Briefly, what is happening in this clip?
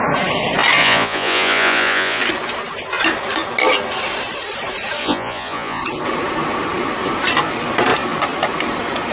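Metal spoons and stainless-steel bowls and strainers clinking during food preparation: a scattered run of sharp clinks.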